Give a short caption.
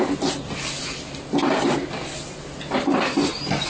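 Hands kneading a soft dough made with pork lard on a tabletop.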